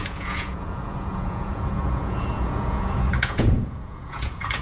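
A door handle rattling and clicking in three bursts over a low, steady rumble, the loudest burst a little past halfway.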